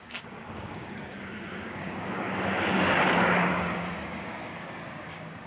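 A motor vehicle driving past on the road, its engine and tyre noise growing to a peak about three seconds in and then fading away.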